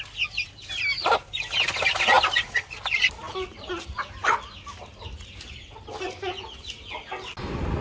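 Aseel chickens and chicks calling: many short high peeps mixed with clucks, busiest about one and a half to two and a half seconds in. Near the end the calls stop and a low steady hum takes over.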